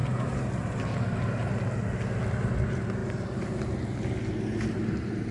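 Steady low engine drone, with a couple of faint clicks, one just after the start and one about four and a half seconds in.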